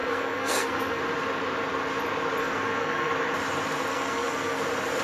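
A steady mechanical hum with an even hiss, and one short scrape about a second in, likely a spatula against the pan.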